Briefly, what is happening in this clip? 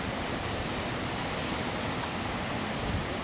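Sea surf breaking against a rocky shore below a cliff: a steady rush of waves mixed with wind.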